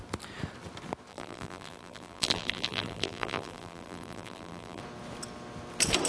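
Plugs and cords being handled on a metal test bench: scattered clicks and knocks, with a steady hum coming in about two and a half seconds in.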